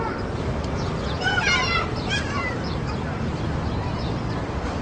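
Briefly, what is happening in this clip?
Outdoor street sound with a steady low rumble.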